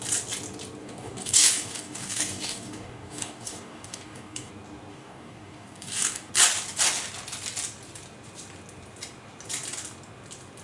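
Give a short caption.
Crab sticks being handled and cut up by hand.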